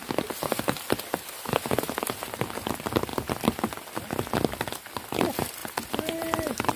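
Heavy rain falling, with a dense, continuous patter of drops striking close by.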